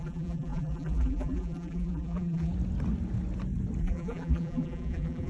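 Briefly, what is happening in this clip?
Jet ski engine idling with a steady low hum while the craft sits still on the water.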